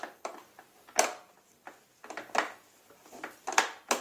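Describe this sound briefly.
Irregular clicks, taps and knocks of hands and a screwdriver working on the plastic housing of a Singer Promise 1408 sewing machine as its screws are refitted and tightened. The knocks come singly and in short clusters, a few of them sharper and louder than the rest.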